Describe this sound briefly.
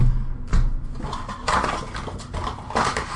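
Hands opening a cardboard box of Upper Deck hockey cards and taking out its foil packs: irregular crinkling of the foil wrappers and rustling cardboard, with short clicks as packs are set down on a glass counter.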